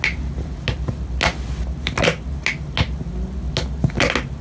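White glue being squeezed from a large plastic squeeze bottle into a plastic bowl: about a dozen sharp, irregular clicks and pops from the bottle and the pouring glue.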